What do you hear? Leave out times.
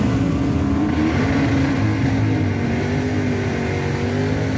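Drag race car engines at full throttle, in separate clips cut together.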